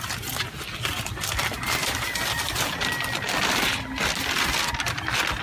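Large paper chart rustling and crinkling as it is pulled down and handled, a dense run of sharp crackles that grows busier and louder in the second half.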